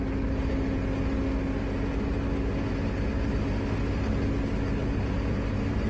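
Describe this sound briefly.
Volvo B7TL double-decker bus under way, heard from inside the passenger saloon: a steady drone of engine and road noise with a loud vacuum-cleaner-like whine, the 'hoover', that rises slowly in pitch.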